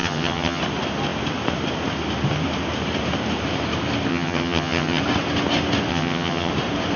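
Horse's hooves beating in a quick, even rhythm on a gravel-dirt track as it is ridden at the trocha, the fast four-beat gait of the Colombian Criollo horse. A faint steady hum joins from about three and a half seconds in.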